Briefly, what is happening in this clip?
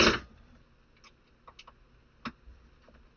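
Cordless drill-driver driving a screw through a metal bracket into wood in short bursts.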